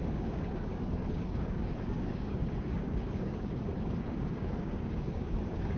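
Potter's wheel turning under a whiteboard disc, giving a steady low rumble.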